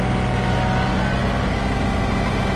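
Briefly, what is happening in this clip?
John Deere compact tractor's diesel engine running steadily.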